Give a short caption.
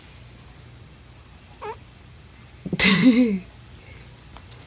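Cat meowing.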